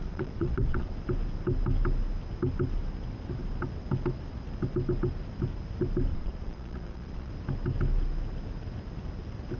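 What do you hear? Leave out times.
A male northern cardinal pecking and cracking seed at a hanging feeder.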